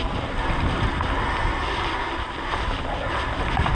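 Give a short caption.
Mountain bike rolling along a dirt and leaf-covered singletrack: a steady rumble of tyres and wind noise on the microphone, with a few sharp clicks and rattles from the bike.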